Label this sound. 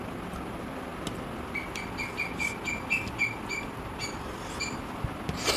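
squeak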